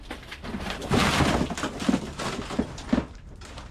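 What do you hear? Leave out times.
Irregular knocking, scraping and crunching that goes on without a break, with no steady tone: things being handled, broken and shifted around.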